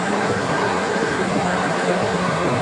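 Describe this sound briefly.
1966 Cleaver-Brooks oil-fired boilers running: a loud, steady roar of burner and blower with a constant low hum underneath.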